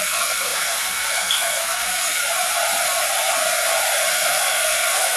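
Electric hot-air blower running steadily with an even, rushing hiss.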